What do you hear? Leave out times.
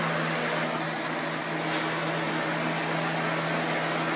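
Electric box fan running steadily with an even hum and rush of air.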